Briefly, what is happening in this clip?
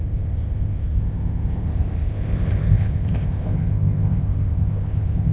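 Small pickup truck's engine idling close by: a steady low rumble, amid light street traffic.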